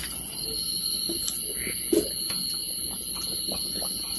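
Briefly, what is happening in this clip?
Night insects trilling steadily in high, pulsing tones, with a few faint clicks from the dining table.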